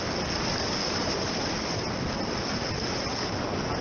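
Rushing whitewater of a river rapid heard from a kayak on the water: a steady, even roar of churning water.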